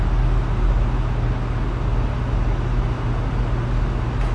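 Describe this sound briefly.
A steady low hum and rumble of background noise runs without a break.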